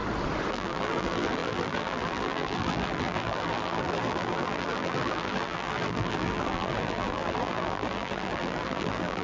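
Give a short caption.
Sea surf washing over a rocky shore: waves surging in and draining back off the rocks.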